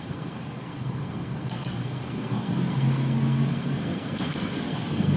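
Three computer mouse clicks, each a quick double tick, about two seconds apart, over faint room tone.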